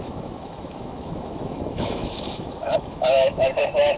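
Cloth rubbing over the camera dome, with wind on the microphone: a steady rushing noise and a brief louder hiss about two seconds in. A voice starts talking about three seconds in.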